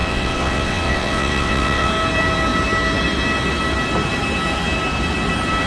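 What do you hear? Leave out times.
Jet aircraft noise: a steady rumble with a steady high whine made of several even tones, from an airliner's engines or auxiliary power unit running.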